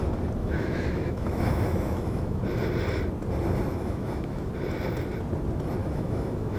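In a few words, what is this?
breathing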